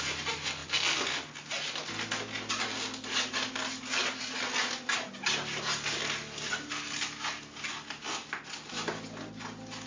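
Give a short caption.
Latex balloons rubbing and squeaking against each other and against hands as balloon pieces are twisted and fitted together, an irregular run of crackly scrapes and squeaks.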